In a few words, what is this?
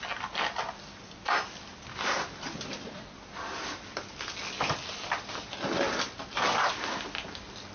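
moulding flask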